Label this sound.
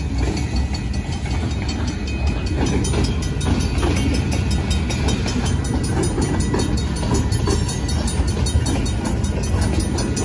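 freight train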